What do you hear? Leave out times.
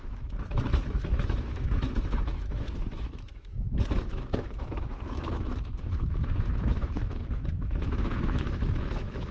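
Downhill mountain bike riding fast over a rocky dirt trail: tyres rumbling and crunching over dirt and stones, the bike clattering with many short knocks, and wind buffeting the camera microphone.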